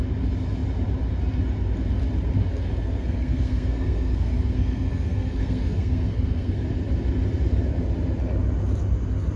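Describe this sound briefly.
A vehicle engine running steadily: a constant low rumble with a steady hum above it.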